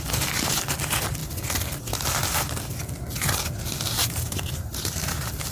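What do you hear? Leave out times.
Hands squeezing and crumbling dry lumps of charcoal into grit: a continuous gritty crunching and crackling, with frequent sharp snaps as pieces break.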